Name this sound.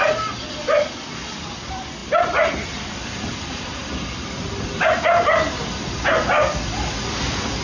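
dog, steam locomotive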